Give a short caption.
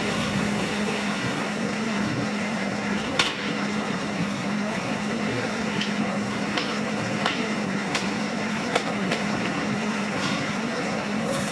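Metal spinning lathe running, with a steady low motor hum and a continuous scraping as the lever-held spinning tool presses against the rotating sheet-metal dome.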